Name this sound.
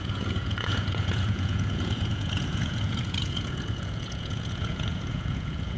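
motorcycle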